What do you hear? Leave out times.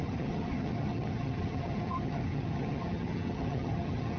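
John Deere S660 combine harvester running under load as it harvests standing corn, heard from inside the cab.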